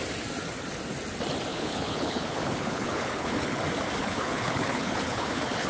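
Fast mountain river flowing: a steady, even rush of water.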